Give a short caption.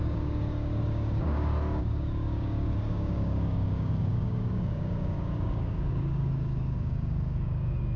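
Supercharged small-block V8 of a stick-shift 1960 Corvette pulling hard down the strip, heard from the open cockpit.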